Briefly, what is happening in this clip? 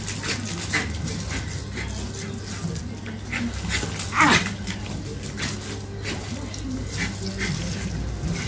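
Small terrier whimpering and giving short barks as it jumps at the spray of a garden hose.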